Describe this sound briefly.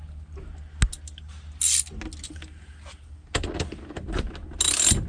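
Hand ratchet wrench clicking as it is swung back and forth, tightening the nut on a deck cleat's through-bolt from below the deck.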